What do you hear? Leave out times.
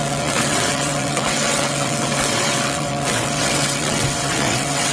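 Engine-driven water jetter running steadily, a constant hum under a dense hiss, as its high-pressure water sprays and splashes down into a catch basin.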